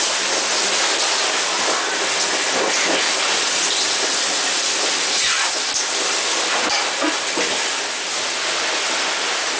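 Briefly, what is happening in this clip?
Shower spray running, a steady hiss of falling water.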